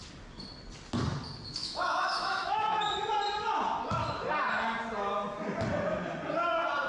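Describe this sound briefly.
A basketball bouncing and being dribbled on a hard court in a run of sharp thuds, with players shouting to each other over it for most of the stretch.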